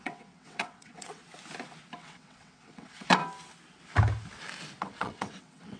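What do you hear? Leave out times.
Light scattered clicks and knocks of a hand working at the oil filter and nearby parts in a mini excavator's engine bay.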